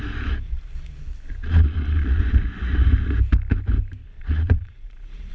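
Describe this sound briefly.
Skis swishing through deep powder snow, picked up by an action camera's microphone as several surges of hiss and low wind rumble that rise and fall with the turns, with a few sharp knocks in between.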